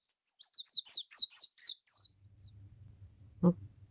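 A bird chirping: a quick run of about eight high chirps, each falling in pitch. They are followed by a faint low hum and a single sharp click near the end.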